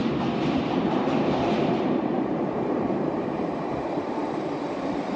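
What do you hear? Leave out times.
Merseyrail Class 507 electric multiple unit running into an underground station platform out of the tunnel.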